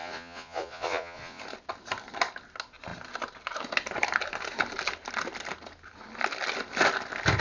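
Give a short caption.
Plastic packaging bag crinkling and rustling as it is opened and handled, with scattered sharp clicks.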